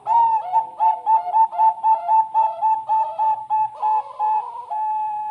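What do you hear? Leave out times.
Zebra dove of the Thai-bred 'perkutut bangkok' line cooing.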